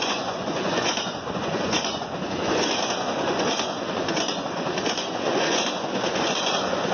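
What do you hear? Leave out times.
Freight train of double-stack well cars rolling past at speed: a steady rumble and rattle of steel wheels on rail.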